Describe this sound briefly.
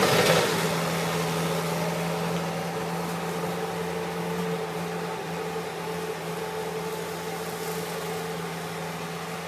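Bobcat T190 compact track loader's turbo diesel running hard while its Brushmonster rotary cutter shreds brush and saplings, with dense crackling and splintering of wood over a steady engine and cutter drone.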